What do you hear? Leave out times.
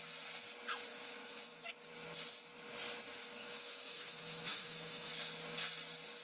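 Slow-speed dental polishing handpiece with a prophy cup running steadily on the teeth: a constant high hiss with a steady whine underneath.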